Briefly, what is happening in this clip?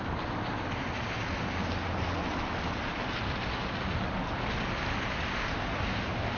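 A car driving on rain-wet city streets: steady road and tyre noise over a low engine hum, swelling a little louder a few times.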